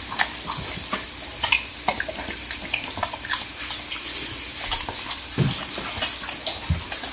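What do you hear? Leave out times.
Pungsan dog eating a small cake.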